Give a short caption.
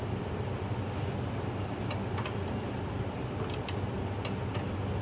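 Steady hum of garage background noise.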